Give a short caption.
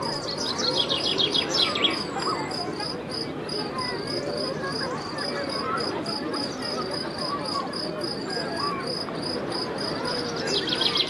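Crickets chirping in a steady, pulsing high drone.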